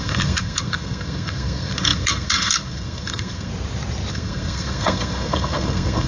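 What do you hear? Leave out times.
Irregular light clicks and metallic clinks of handling wiring: crimped ring terminals and a battery disconnect switch knocking together.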